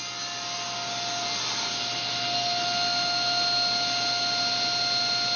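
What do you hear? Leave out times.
Table saw running at full speed with a steady whine while a wooden crosscut sled carries a workpiece through the blade, the blade cutting wood.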